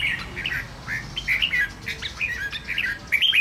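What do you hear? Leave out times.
Red-whiskered bulbul, a seasoned decoy bird in its cage, singing short quick chirpy phrases again and again, with brief pauses between them.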